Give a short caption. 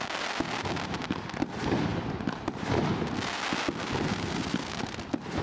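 Firework mine/barrage cake (Galactic Crackle Star, 145 shots) firing shot after shot without pause, its bursts overlapped by the dense crackle of crackling stars.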